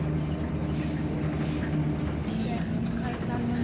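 Bus engine running, heard from inside the passenger cabin as a steady low drone; its pitch steps up about two and a half seconds in as the bus changes speed.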